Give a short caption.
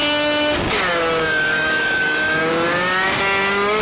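Ultra-micro Stryker RC plane's electric motor and propeller whining at a steady pitch.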